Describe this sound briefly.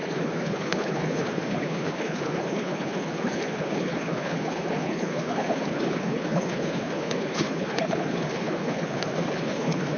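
A creek flowing steadily.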